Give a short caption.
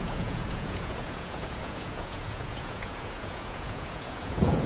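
Steady rain falling on a street and balcony foliage, with several short low rumbles over it.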